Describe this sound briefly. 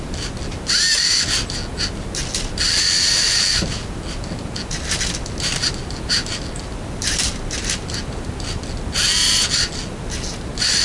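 LEGO Mindstorms NXT cube-solving robot at work.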